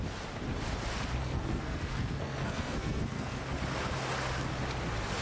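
Strong 25–30 knot wind buffeting the microphone, a steady gusty rushing over the splash and wash of short, breaking waves.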